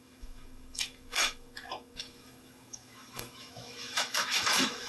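A wall light switch clicking, then a few other sharp clicks and soft rustling of bedding near the end, over a faint steady hum.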